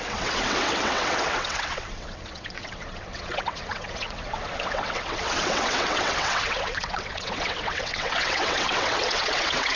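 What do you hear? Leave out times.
Ocean waves breaking and washing up the shore.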